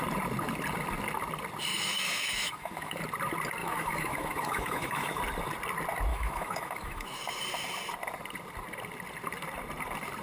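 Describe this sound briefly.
Underwater sound of scuba diving.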